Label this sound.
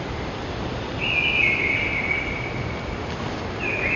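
animal call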